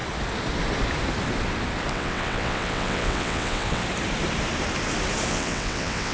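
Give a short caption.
Steady wind noise on the microphone, with surf washing on the shore behind it.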